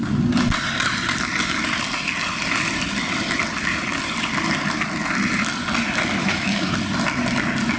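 Audience clapping: a dense patter of many hands that starts with a sharp thump about half a second in and fades out near the end.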